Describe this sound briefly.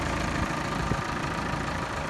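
Claas Axos 340 tractor's four-cylinder diesel engine idling steadily.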